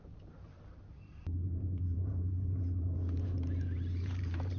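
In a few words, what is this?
outboard motor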